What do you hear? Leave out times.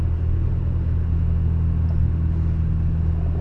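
Steady low hum under light taps and scuffles of kittens playing on a hard floor.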